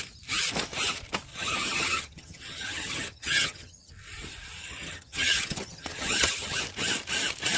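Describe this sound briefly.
Electric motor and geared drivetrain of an RC crawler truck whining in many short stop-start bursts as it is throttled in spurts to crawl over logs and branches.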